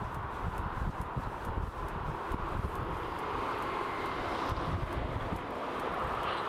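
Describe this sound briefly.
Strong wind buffeting the microphone.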